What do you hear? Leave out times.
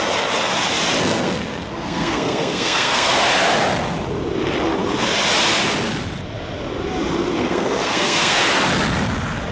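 F-16 Fighting Falcon's single jet engine at takeoff power as the fighter takes off down the runway: a loud, steady rushing roar that swells and eases several times.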